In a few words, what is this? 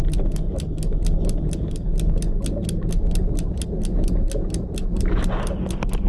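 underwater noise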